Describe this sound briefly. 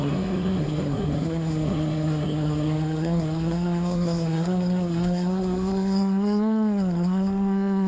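Quadcopter's four Sunny Sky 2216 brushless motors and propellers buzzing loudly and steadily in flight, heard from a camera carried on the quadcopter.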